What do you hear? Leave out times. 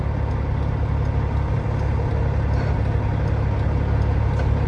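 Peterbilt 379's diesel engine running steadily and slowly growing louder.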